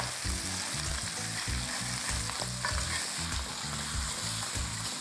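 Mutton, tomatoes and green chillies frying in butter and ghee in a kadai, a steady sizzle, while a spatula stirs them with a few light taps and scrapes against the pan.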